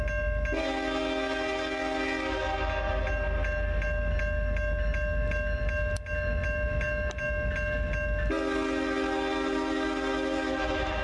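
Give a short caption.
A railroad grade-crossing bell rings steadily.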